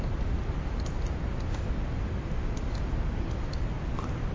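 Irregular faint light clicks of a stylus tapping on a tablet screen while handwriting, over low background hiss.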